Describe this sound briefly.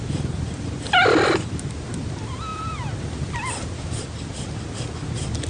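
Two-day-old kittens crying.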